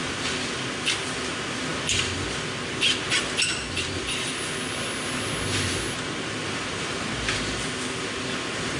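Cordless drill/driver running in short bursts as it backs bolts out of a machine frame, with a few sharp metal clicks.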